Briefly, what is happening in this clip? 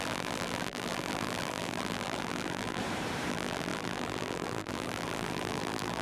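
Waterfall and whitewater rapids rushing steadily through a narrow rock gorge, an even, unbroken water noise. A faint steady tone sits underneath.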